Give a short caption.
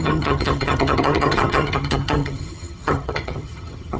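Ball screw of a Fadal 4020 CNC mill turned by hand through its ball nut.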